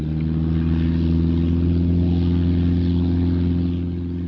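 De Havilland Tiger Moth biplane's small four-cylinder inverted inline engine and propeller running at a steady speed, a rather odd noise, fading up over the first second.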